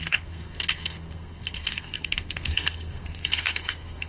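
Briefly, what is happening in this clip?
Footsteps crunching on a dry dirt path and brushing dry grass and scrub, irregular crackles throughout.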